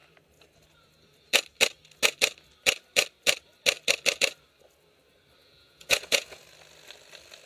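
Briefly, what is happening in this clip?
Airsoft guns firing in volleys of sharp, snapping shots.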